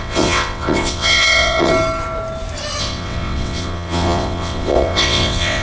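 Heavy cleaver chopping through sheep head bone on a wooden block: a string of sharp, irregular chops. One strike a little under one and a half seconds in is followed by a short metallic ring.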